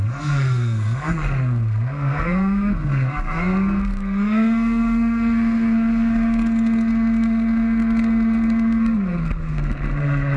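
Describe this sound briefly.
Racing scooter's small two-stroke engine at full throttle, heard onboard.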